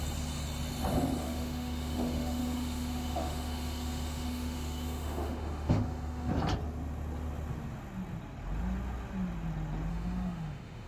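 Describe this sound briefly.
Diesel engines of heavy earthmoving machinery, a bulldozer and dump trucks, running at a landfill.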